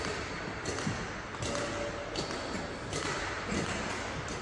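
Badminton hall background with scattered sharp knocks and taps echoing in the large hall, from play on the courts.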